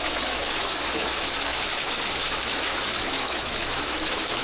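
Battered chicken skewers and pieces deep-frying in a pot of hot oil: a steady, dense sizzle and crackle of bubbling oil, with a light click about four seconds in.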